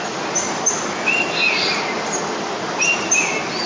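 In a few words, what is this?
birds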